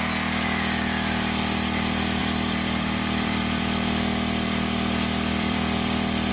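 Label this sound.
hammer drill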